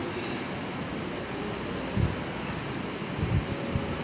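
Steady rushing background noise with no speech, broken by a low thump about two seconds in and two more near the end.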